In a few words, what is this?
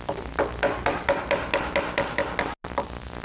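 mallet and gouge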